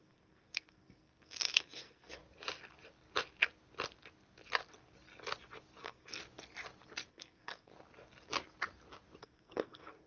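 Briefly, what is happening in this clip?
A person chewing and crunching crisp raw vegetables and papaya salad: a steady run of short, crisp crunches and wet chewing.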